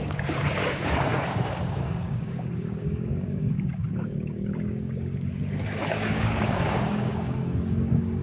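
Background soundtrack: a steady low sustained drone with two slow swells of rushing noise, one about half a second in and one about five and a half seconds in.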